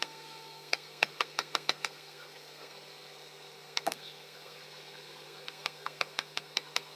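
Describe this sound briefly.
Wooden mallet striking a wood-carving chisel driven into a block of wood.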